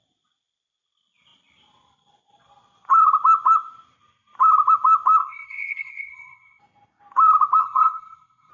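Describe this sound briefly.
Zebra dove (perkutut) singing: five phrases of rapid, staccato cooing notes.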